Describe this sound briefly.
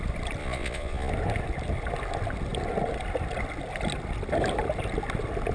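Muffled underwater sound of shallow water moving around a camera held just below the surface.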